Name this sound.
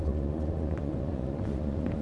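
ambient hum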